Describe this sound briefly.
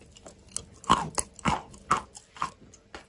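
A mouthful of chalk being chewed.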